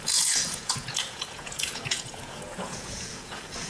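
Close-up mouth sounds of people eating pork with their fingers: chewing and wet smacks, with one louder noisy burst just after the start and scattered small clicks after.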